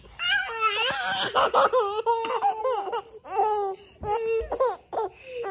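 A baby laughing in a string of short, high-pitched bursts.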